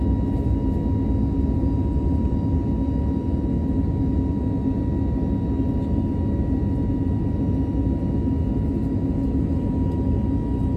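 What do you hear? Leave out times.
Airbus A320neo with CFM LEAP-1A engines at climb power, heard from inside the passenger cabin: a steady, heavy rumble of engine and airflow noise with a constant whine over it.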